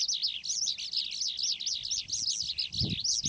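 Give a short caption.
A dense chorus of many small birds chirping and twittering rapidly, over a steady high-pitched tone.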